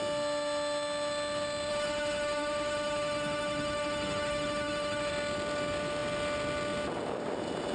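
A model plane's electric motor whining at one steady pitch, with several even overtones over a light rush of air. Near the end the air rush swells back and the whine mostly fades.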